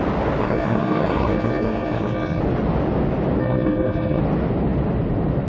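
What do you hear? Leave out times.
Ariane 5 rocket at liftoff and in early ascent, its engines and solid boosters making a steady, deep noise.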